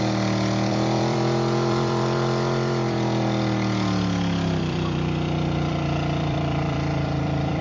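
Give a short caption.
Pickup truck engine revved hard through a burnout, the rear tyres spinning in place.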